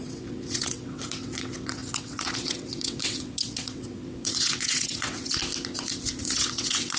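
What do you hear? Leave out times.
Paper wrappers of Maoam Bloxx chewy candies being torn open and crinkled by hand.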